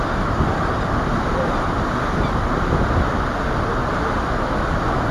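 Steady wind rushing over the microphone with the low rumble of a ferry under way and water washing past the hull.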